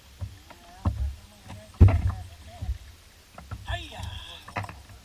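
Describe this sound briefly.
Knocks and thumps on a bass boat's deck as an angler moves and handles his gear.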